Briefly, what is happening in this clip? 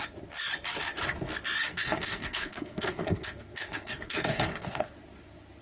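Cats scuffling with a live mouse.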